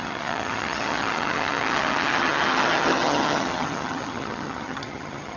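A car passing close by on the street: road and engine noise swelling to a peak about two and a half seconds in, then fading, over steady background traffic.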